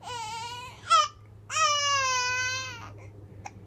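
Infant crying out in three pitched, wavering cries: a short one, a brief yelp, then a longer drawn-out cry about halfway through. A faint steady low hum runs underneath.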